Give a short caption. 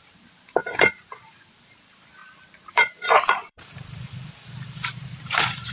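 Wooden spatula knocking and scraping against a metal cooking pot while stirring a boiling soup, a few sharp knocks spread out.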